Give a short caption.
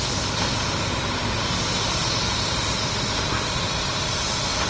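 Steady rushing hiss of fire hose water spraying onto a burning garbage truck, over the steady drone of engines running.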